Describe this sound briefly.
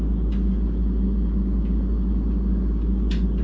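Scattered light clicks and clinks of hand tools working on the old motor mount bolts in a car's engine bay, over a steady low hum.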